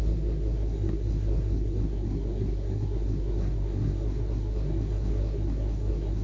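Toyota GR86's 2.4-litre flat-four idling steadily through its aftermarket Cobra exhaust, just after starting, with a deep, bassy tone.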